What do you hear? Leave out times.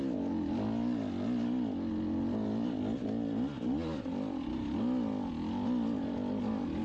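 GasGas EC 300 two-stroke enduro engine, heard from on board, revving up and down as the bike climbs a rough trail, with a few short knocks from the rocky ground.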